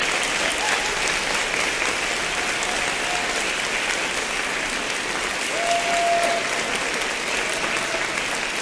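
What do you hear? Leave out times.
Concert audience applauding steadily, with a few long cheering calls rising over the clapping.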